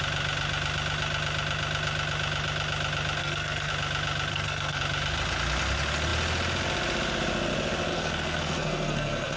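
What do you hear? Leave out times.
Lister ST3 three-cylinder air-cooled diesel spun by its electric starter with the decompression lever on. With the exhaust valves held open there is no compression, so it cranks fast.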